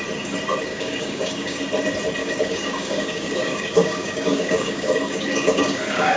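Water splashing and trickling in an aquarium as hands move a driftwood root under the surface, pressing it onto a rubber suction cup, with a few soft knocks.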